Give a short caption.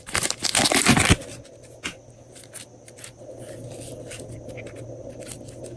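Glossy slime being squished and stretched by hand. It makes crackling, popping bursts, three main spells of it with scattered small pops in between, over a faint steady hum.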